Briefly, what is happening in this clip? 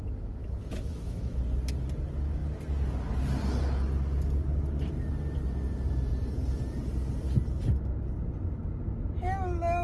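Car interior while driving.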